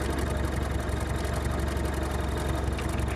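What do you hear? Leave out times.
Off-road vehicle's engine running steadily, heard from inside its cab as a deep, even drone with a faint steady hum above it.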